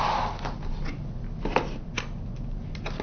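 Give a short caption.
A cardboard packaging box being handled and opened.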